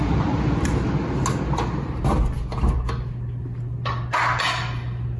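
Steady rushing outdoor noise broken by a few sharp knocks and clunks. About halfway through the rushing falls away and a steady low hum remains, and near the end comes a louder quick pair of knocks.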